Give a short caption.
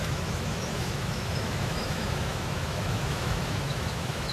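Steady, loud rushing noise with no clear rhythm or pitch, briefly dipping a few times where the picture cuts, with a few faint high chirps over it.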